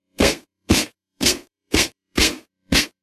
Sound effects > Other
Rag Doll Footsteps
Variations of foley footsteps over two different semi-generic surfaces.
bear, doll, fabric, footsteps, quiet, rag, soft, steps, subtle, teddy, walk, wool